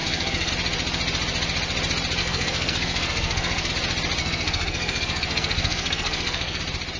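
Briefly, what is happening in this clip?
Band sawmill running steadily, its blade cutting lengthwise through a teak log: a low machine hum under a steady sawing hiss.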